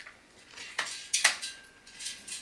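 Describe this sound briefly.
Rustling and light clinking of things in a bag as a cat noses and paws through it, in short irregular bursts.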